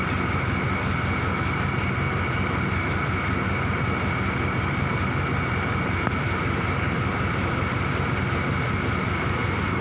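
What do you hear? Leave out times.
Truck-mounted crane's engine running steadily.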